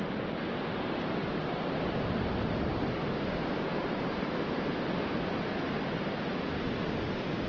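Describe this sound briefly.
Ocean surf breaking and washing up a sandy beach, a steady rushing noise.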